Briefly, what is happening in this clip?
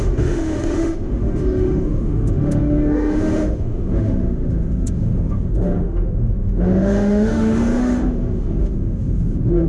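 Modified Ford Mustang GT V8 with long-tube headers, X-pipe and Borla ATAK mufflers, heard from inside the cabin while running an autocross course.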